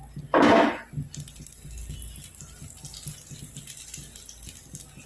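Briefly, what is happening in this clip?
Butter melting and foaming in a hot tawa on a gas burner: a faint sizzle with many small crackling pops.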